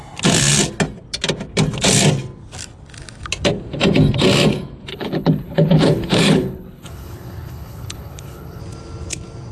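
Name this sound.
cordless drill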